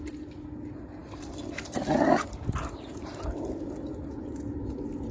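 Golden retriever puppy making a few short vocal sounds, the loudest about two seconds in.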